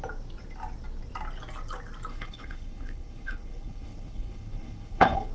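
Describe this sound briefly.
Water poured from a tall glass into a drinking glass: a faint trickle with small splashes and drips.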